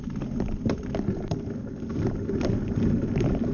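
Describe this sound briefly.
Mountain bike setting off on a dirt and gravel forest trail.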